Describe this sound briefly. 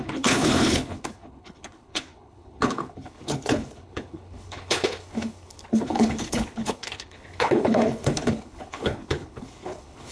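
Hand tools and metal parts clinking and clattering in a car's engine bay: irregular sharp clicks and clanks mixed with several longer scraping or rustling noises, and one short ringing metallic clink late on. A low steady hum runs underneath.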